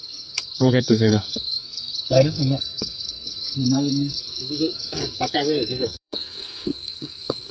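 Night insect chorus: a steady, high, shrill trill with fast even pulsing, under short bursts of low voices. The sound drops out briefly about five and a half seconds in.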